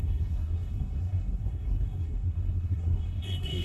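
Steady low rumble of road and engine noise heard inside a moving car's cabin. A short, steady high-pitched tone sounds near the end.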